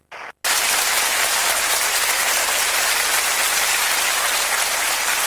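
Audience applauding steadily, a dense even clatter of many hands, with the sound cutting out for a split second just after the start.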